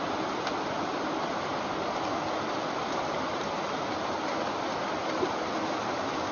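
Heavy rain falling steadily: an even hiss with scattered faint drop taps.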